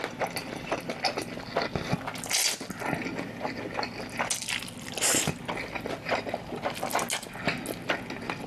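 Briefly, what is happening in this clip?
Close-miked eating of cold spicy chewy noodles: repeated slurps as the noodles are sucked in, with chewing and short sharp clicks and crunches between them.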